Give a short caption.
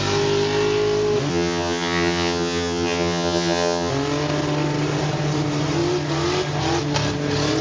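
Cars drifting: engines held at high revs with tyres squealing and screeching across the pavement.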